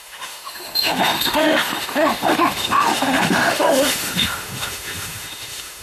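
Dogs calling to each other during rough play: a quick run of short yips and whines for about three seconds, then it goes quieter as the pack moves off.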